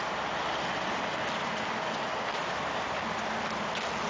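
Steady outdoor background hiss with a few faint, light ticks scattered through it.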